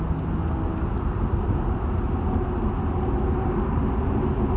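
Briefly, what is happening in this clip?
A train crossing a long railway bridge over the river: a steady low rumble.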